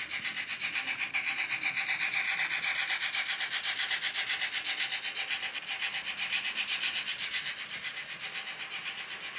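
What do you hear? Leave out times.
Märklin model trains running on the track: a rumble and rattle of freight wagons rolling past close by swells and fades.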